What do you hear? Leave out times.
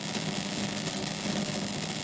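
MIG welding arc on a steel hull plate.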